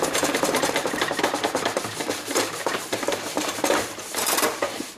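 A cloth rag is being rubbed briskly over the sheet-metal housing of a gummed tape dispenser, a continuous scratchy wiping noise made of quick strokes. A few louder knocks come through where the hand and rag bump the casing.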